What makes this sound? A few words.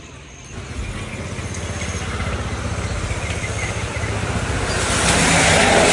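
motor vehicle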